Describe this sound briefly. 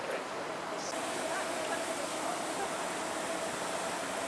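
Wind on a camcorder microphone: a steady rushing with a constant faint hum under it.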